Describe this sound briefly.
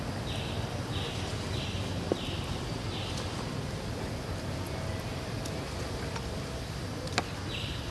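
Forest ambience.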